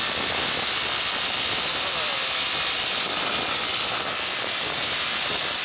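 Steady rushing wind and road noise on a motorcycle's camera microphone while riding uphill, an even hiss with the bike's engine running underneath.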